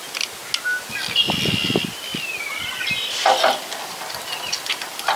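Small clicks and scrapes of a metal pick tool and wire terminals being worked into a trailer wiring connector, the sharpest click just under a second in and a scratchy rustle about halfway through. A bird calls thinly in the background, a high held note that glides down.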